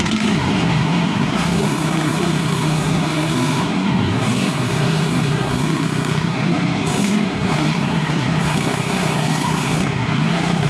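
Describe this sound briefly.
AGT Industrial H12R mini excavator's small engine running steadily, its pitch wavering slightly as the hydraulic boom, arm and bucket are worked.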